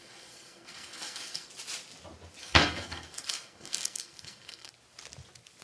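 Cloth rustling as a suit jacket is pulled on and shrugged into place, with one loud thump about two and a half seconds in.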